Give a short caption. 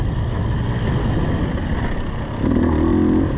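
KTM 250 EXC two-stroke dirt bike engine under riding load, its pitch rising and falling over and over as the throttle is worked.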